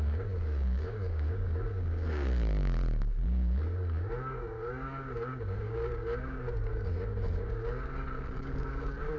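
Racing scooter engine heard on board at full throttle, its pitch dropping about one and a half to two and a half seconds in and then rising and falling repeatedly as it is throttled through the corners, over a heavy low rumble.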